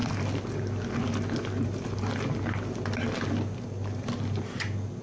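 Wire whisk stirring diced raw potatoes into thick batter in a plastic bowl: faint wet squelching with occasional light clicks of the whisk against the bowl. It cuts off abruptly near the end.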